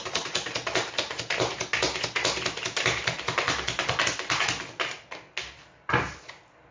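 A tarot deck being shuffled by hand: a rapid stream of card clicks and flutters for about five seconds. Then a few single taps, and a card laid down on the table about five and a half seconds in.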